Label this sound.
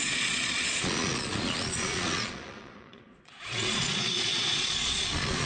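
power tool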